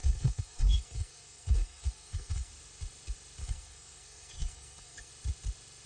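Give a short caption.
Wind buffeting an outdoor camera microphone.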